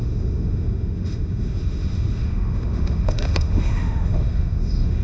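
Tabby-and-white stray cat giving one short, slightly falling meow about three and a half seconds in, over a steady low rumble.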